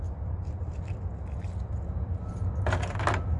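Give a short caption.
Camping gear being handled.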